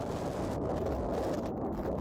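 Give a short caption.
Strong hurricane wind buffeting the phone's microphone.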